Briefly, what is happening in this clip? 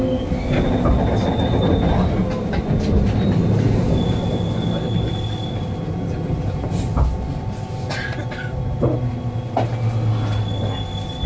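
JR West 221 series electric train slowing into a station, heard from inside a car.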